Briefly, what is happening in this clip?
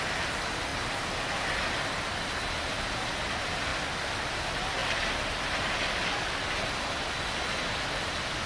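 Traffic driving through a flooded street: a steady rushing wash of water and tyre noise.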